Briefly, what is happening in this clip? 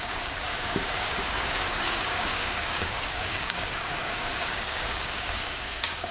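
Diced eggplant, onion and green peppers sizzling in oil in a nonstick frying pan, stirred with a wooden spoon that scrapes and now and then clicks against the pan.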